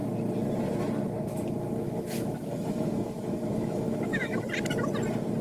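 A steady low mechanical hum, with a cluster of short high chirps near the end.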